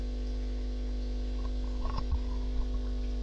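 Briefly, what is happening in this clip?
Steady electrical hum, a low drone with a higher steady tone over it.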